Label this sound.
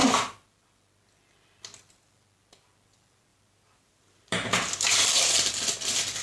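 plastic bag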